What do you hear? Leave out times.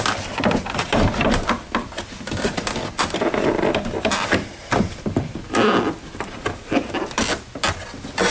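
Plastic tail light housing of a 2007 Saturn Sky being rocked back and forth and tugged against its mounting posts: irregular clicks, knocks and rubbing of plastic as the stuck lower post resists coming out.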